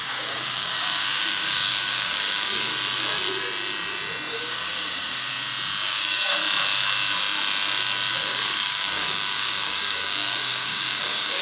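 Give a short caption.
Pen-style tattoo machine buzzing steadily as its needle works ink into skin.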